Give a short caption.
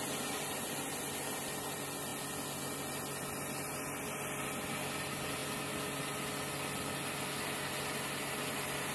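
High-pressure washer running steadily: the pump's motor hums under the loud hiss of the water jet striking the steel hull, blasting fouling and old paint off the boat's underwater section.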